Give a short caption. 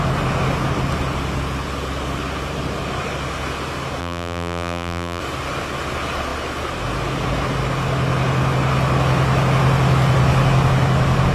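Strong hurricane wind buffeting the microphone.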